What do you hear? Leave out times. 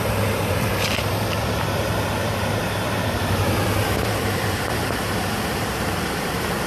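A steady low mechanical hum under an even hiss, with a few faint clicks scattered through.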